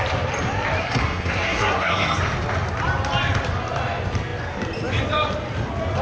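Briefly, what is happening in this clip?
A basketball bouncing on a hardwood gym floor, with sneakers squeaking and indistinct voices of players and spectators.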